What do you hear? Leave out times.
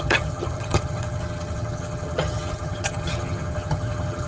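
Close-up eating sounds: wet chewing and lip-smacking clicks at irregular intervals, with now and then a sharper click or tap, over a steady low hum.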